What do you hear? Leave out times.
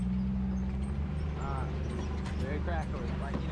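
Off-road 4x4's engine running steadily at low speed as it crawls over a rocky trail, with scattered clicks and knocks from rocks and the chassis.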